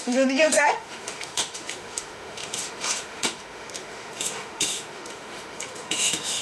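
Metal forks clinking and scraping against stainless steel plates while eating noodles: scattered sharp clicks with a few short scrapes.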